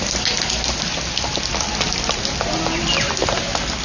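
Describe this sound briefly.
Rain falling, with many separate drops ticking close by over a steady hiss.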